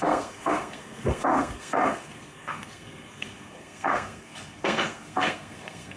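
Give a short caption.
Irregular light knocks and thumps, about a dozen short ones, as kittens play-fight and bump against a wooden cabinet.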